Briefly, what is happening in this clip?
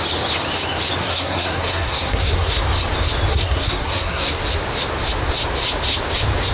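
Black woodpecker nestlings begging at the nest hole.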